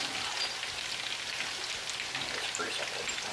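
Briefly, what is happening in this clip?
Meatballs frying in a pan: a steady sizzle with many small crackling pops of fat.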